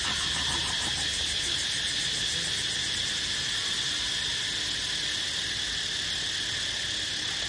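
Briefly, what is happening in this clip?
A steady, high-pitched insect chorus, a drone in two even tones that holds without a break.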